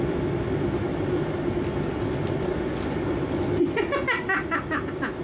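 A woman laughing, a quick run of 'ha' notes about four seconds in, over a steady low hum.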